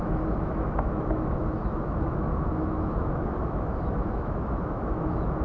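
Steady, low outdoor background noise, with a single faint click about half a second in.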